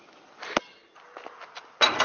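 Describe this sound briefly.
A basketball hitting an outdoor hoop on a backward trick shot.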